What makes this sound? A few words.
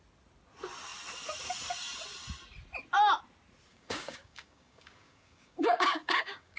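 person spluttering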